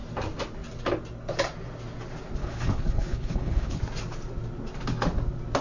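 Metal baking tray knocking and clanking as it is carried and slid into a small galley oven, a handful of sharp clanks over a steady low hum.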